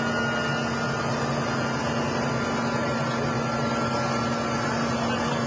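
Mil Mi-8 helicopter's twin turboshaft engines and main rotor running steadily, heard from inside the cabin as a loud, even drone with a constant hum.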